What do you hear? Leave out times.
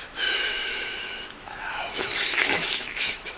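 Close-miked eating sounds.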